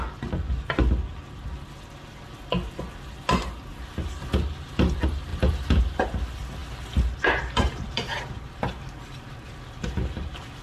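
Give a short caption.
Spinach stir-frying in a pan with oyster sauce and soy sauce: a wooden spatula tosses the leaves with irregular taps and scrapes against the pan over a soft steady sizzle.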